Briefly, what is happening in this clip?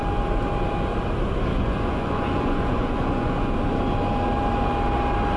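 Steady drone of distant airport engines: a low rumble under a constant high-pitched whine that does not change.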